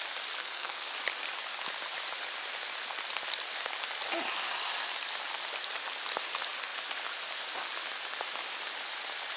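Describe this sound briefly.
Steady rain falling, a dense patter of small drops hissing on the surfaces around.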